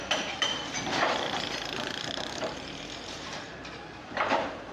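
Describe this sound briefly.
Hydraulic excavator demolishing a concrete building front: repeated irregular crashes and clatter of breaking concrete and debris as the bucket tears at the wall, over the excavator's engine running.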